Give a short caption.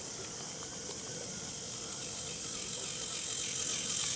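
Model train: a small four-wheel diesel-outline locomotive's electric motor whirring and its wheels running on the track.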